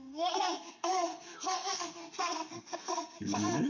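A baby laughing and babbling in a run of short, high-pitched bursts, about two a second, ending in a longer sliding sound near the end.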